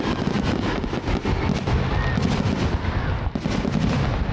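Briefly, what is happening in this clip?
Fireworks going off in a rapid, continuous barrage: bursting shells and crackle one on top of another, with no gaps.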